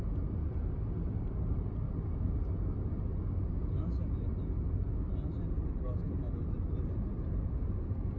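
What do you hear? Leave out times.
Steady road and engine noise inside the cabin of a car driving at highway speed, a low, even rumble that doesn't change.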